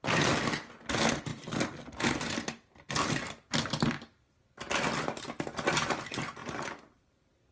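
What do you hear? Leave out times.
Small plastic toy parts and die-cast toy cars rattling and clattering against each other and the plastic tub as hands rummage through them, in a run of rattling bursts with short pauses between.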